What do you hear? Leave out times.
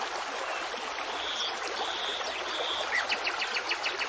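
Small songbirds chirping.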